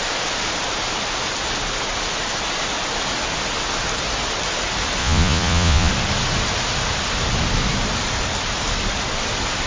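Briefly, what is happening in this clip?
Steady rain falling.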